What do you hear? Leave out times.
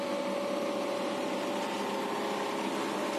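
Diesel engine of an Ajax Fiori Argo 2000 self-loading concrete mixer running.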